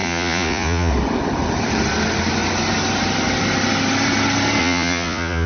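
1977 Corvette's 350 small-block V8 running steadily after a flooded, hard cold start, now that the cause of the no-start has been found.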